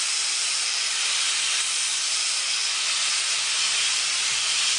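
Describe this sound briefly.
Power tools cutting PVC pipe.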